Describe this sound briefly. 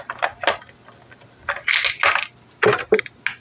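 Irregular small clicks, taps and scrapes of hard plastic parts of a TrackMaster toy train truck being handled and unscrewed with a small screwdriver.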